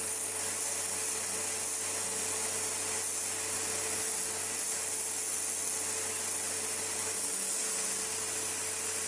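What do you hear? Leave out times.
Pressure washer running continuously: a steady motor-and-pump hum under the loud hiss of the water jet blasting moss and grime off brick and concrete.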